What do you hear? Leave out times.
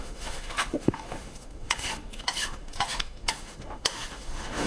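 Close-miked eating of spicy instant fire noodles.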